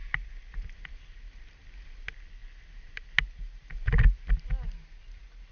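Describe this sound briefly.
Skis sliding and scraping over packed groomed snow, with wind rumble and irregular knocks on the action camera's microphone.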